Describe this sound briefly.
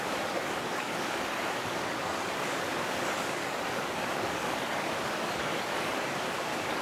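River rapids running over boulders: a steady, unbroken rush of white water.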